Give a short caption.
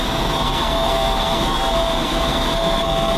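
Vertical wind tunnel running: a loud, steady rush of air blowing up through the flight chamber, with a constant whine from the tunnel's fans.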